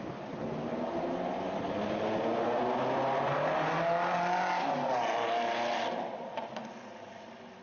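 Ferrari F430 Spider's V8 engine accelerating past. The engine note rises and swells to its loudest about halfway, then drops and fades as the car pulls away.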